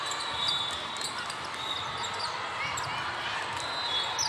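Indoor volleyball play in a large hall with many courts running at once: volleyballs are struck and bounce, and athletic shoes squeak in short high chirps on the court flooring, over the steady din of the hall.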